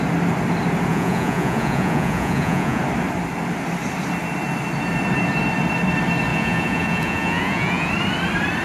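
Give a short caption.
Metro-North electric multiple-unit train running with a steady rumble and hiss.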